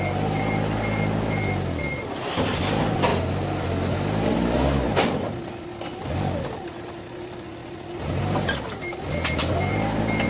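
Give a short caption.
Forklift engine revving up and falling back again and again as the operator works the clamp and mast hydraulics.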